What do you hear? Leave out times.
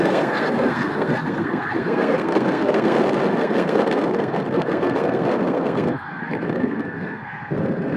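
A huge flock of snow geese in flight, a dense, continuous clamour of overlapping honking calls.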